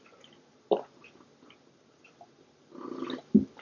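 A man drinking beer from a glass, with a gulp about a second in. Near the end comes a breath and a soft knock as the glass is set down on the table.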